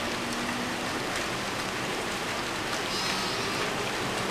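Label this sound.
rain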